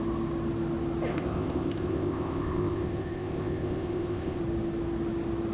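Steady machine hum carrying one constant mid-pitched tone.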